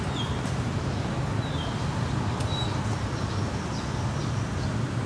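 Steady low traffic rumble with a few short, high bird chirps.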